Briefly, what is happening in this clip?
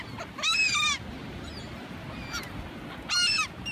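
A flock of gulls calling over and over with short, harsh cries, many of them falling in pitch.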